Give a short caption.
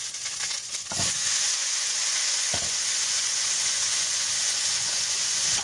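Food frying in hot oil in a stainless steel pan: a loud, dense sizzle that starts at once. A metal spatula stirs it, scraping and clicking against the pan.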